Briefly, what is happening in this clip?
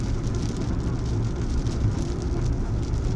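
Typhoon rain pattering on a car's windshield and roof, heard from inside the cabin over a steady low road and engine drone while driving at expressway speed. The windshield wipers sweep now and then.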